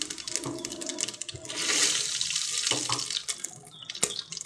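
Mustard and cumin seeds sizzling and crackling in hot oil during tempering, with a fine spattering of small pops that swells about two seconds in.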